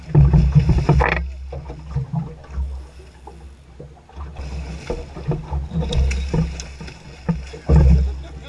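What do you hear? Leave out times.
Gusty wind rumbling unevenly on the microphone aboard a small open fishing boat, with scattered sharp knocks and clicks from the boat and tackle as a fish is fought on rod and reel.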